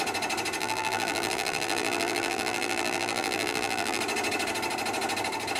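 A small manual milling machine running with a boring head, its Palbit boring bar taking a half-millimetre cut in a motorcycle handlebar clamp. It makes a rapid, even mechanical pulse with steady tones over it.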